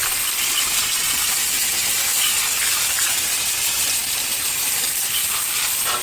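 Garden hose spray nozzle jetting water onto a car's alloy wheel and tyre: a steady hiss of spray with water splattering off the wheel, rinsing off the wheel cleaner.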